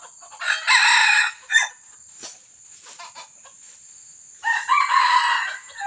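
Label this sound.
junglefowl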